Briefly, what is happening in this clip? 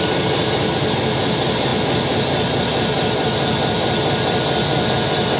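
Diesel locomotive running as the train rolls along the track, heard from the outside walkway beside the engine hood.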